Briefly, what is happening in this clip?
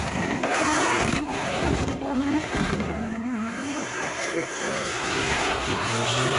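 Drift car's engine revving up and down as the car slides sideways with its rear tyres spinning and squealing.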